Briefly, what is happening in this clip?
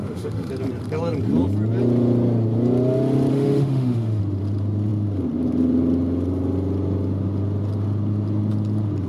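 1983 Volkswagen Rabbit GTI's engine heard from inside the cabin, revving up in pitch under acceleration in several pulls and falling back between them.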